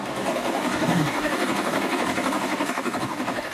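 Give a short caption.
Singer 3232 portable electric sewing machine running a seam, its needle mechanism clattering in a fast, even rhythm.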